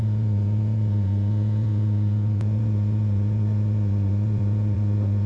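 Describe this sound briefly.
Steady cabin drone of a Fokker 50's turboprop engines and six-bladed propellers in the climb, a deep even hum with strong low tones.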